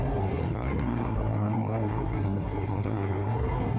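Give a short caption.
Off-road SUV engines running hard as they climb a sand dune, with one vehicle passing close by.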